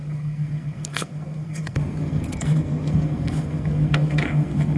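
Electric trolling motor humming steadily, growing louder about two seconds in, with scattered light clicks and rattles of gear handling.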